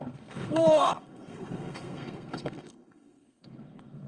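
Tesla Model S Plaid electric car launching hard from a standstill and accelerating away. A loud rush of tyre and road noise peaks about a second in and fades over the next two seconds as it pulls off, with no tyre chirp.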